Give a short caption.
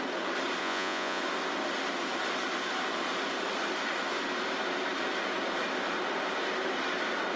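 Steady mechanical din of a truck dumper tipping a loaded wood-chip trailer, with chips sliding out of the raised trailer into the receiving pit. It runs unbroken, with a faint high whine in it.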